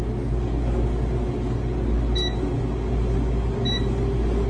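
Gourmia air fryer running with a steady fan hum. Its control panel gives two short, high beeps, about two and a half and four seconds in, as its buttons are pressed to set the turn reminder.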